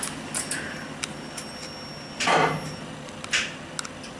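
Kone elevator controller relays clicking in the relay cabinet: a scatter of short sharp clicks, with one much louder clack about halfway through and a smaller one a second later.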